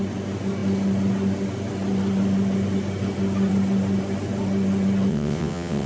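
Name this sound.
machine hum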